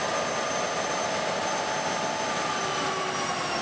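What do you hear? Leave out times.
EMD SD60I diesel-electric locomotive's turbocharged engine run up to notch 5, heard at close range.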